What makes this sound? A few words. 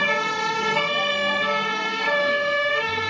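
siren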